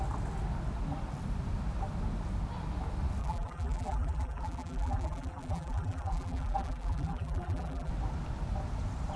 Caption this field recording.
wind rattle, yellow-orange butterflies, cars, tractor, crickets, human voices